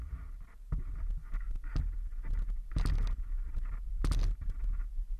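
Heavy low rumbling on the camera's microphone, growing louder, with several sharp knocks.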